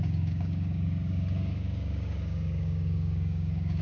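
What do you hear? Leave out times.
Yanmar ViO40-2 mini excavator's diesel engine running at a steady idle.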